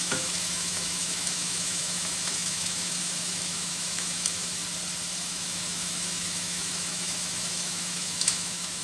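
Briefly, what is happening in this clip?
Chopped onion and garlic sizzling in hot oil in a stainless steel frying pan, being sautéed until brown.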